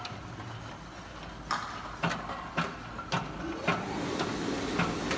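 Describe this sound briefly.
Automatic water-bath leak tester for aerosol cans running, with a steady hiss and hum. Irregular sharp clinks come as the tin cans knock against the screw feeder and star wheel.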